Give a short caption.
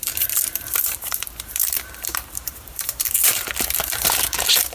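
Shiny plastic wrapper of an AFL Teamcoach trading-card pack being torn open and crinkled, a dense crackle with sharp rips.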